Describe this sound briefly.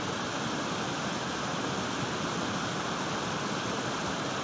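Fast, shallow woodland beck rushing and cascading over mossy boulders: a steady, unbroken rush of white water.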